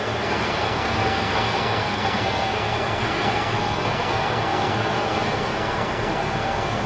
city water pumping station, Torun Poland
pump sounds of the city water supply
4 April 2011, 13:00